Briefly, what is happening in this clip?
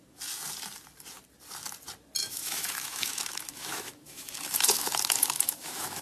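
Crunchy slime being squeezed and pressed by hand, crinkling and crackling.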